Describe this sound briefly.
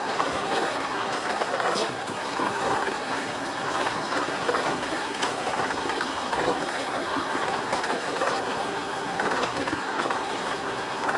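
Carriages of a 15-inch gauge miniature railway running along the track: a steady rumble of wheels on rail with scattered clicks.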